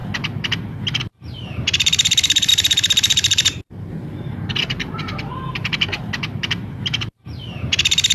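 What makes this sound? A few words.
woodpecker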